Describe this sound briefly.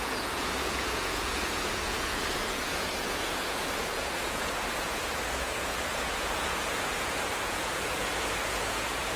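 Rushing water of a river in full flood.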